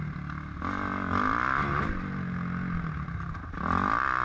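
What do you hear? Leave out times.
Suzuki RM-Z250 four-stroke single-cylinder motocross engine revving up and down as the bike is ridden hard along a dirt trail, heard through a helmet-mounted camera.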